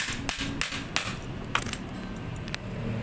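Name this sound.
metal parts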